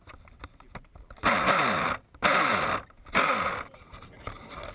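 RC speedboat's motor and propeller driven in three short throttle bursts of about half a second each, churning the water, the pitch dropping within each burst.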